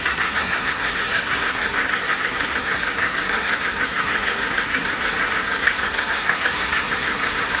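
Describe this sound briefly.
Band sawmill's engine running steadily, unloaded, with a fast even pulse and the blade not cutting.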